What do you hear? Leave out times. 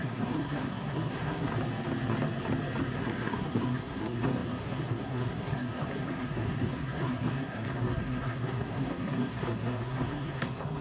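Electric meat grinder running steadily with a hum and a rattle as it pushes soft dough out through its cutting plate.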